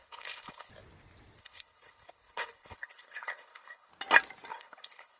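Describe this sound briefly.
Wood fire crackling with irregular sharp pops and snaps, the firewood damp.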